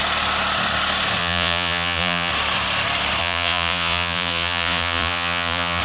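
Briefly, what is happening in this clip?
A car's engine held at steady revs during a burnout, under a loud, even hiss from the spinning tyres, with no let-up.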